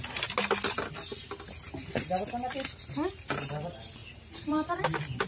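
Steady high-pitched insect drone from crickets, with a few sharp clicks near the start and a man's brief murmurs and a short "Hah?" about halfway through.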